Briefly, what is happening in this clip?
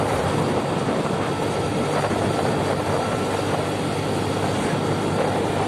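Vehicle on the move along a road: steady engine hum mixed with road and wind noise, unchanging throughout.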